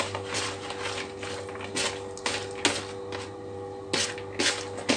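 A hand tossing and squeezing cooked pasta shells and grated carrot in a bowl, making soft, irregular squishing and rustling strokes, over a steady low hum.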